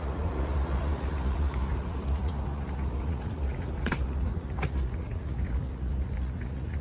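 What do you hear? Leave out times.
Steady low rumble of road traffic on a city street.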